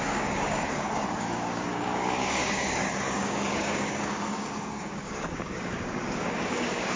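Heavy truck engine running as traffic goes by on the highway, with a hiss of tyres swelling and fading around the middle. Wind buffets the microphone throughout.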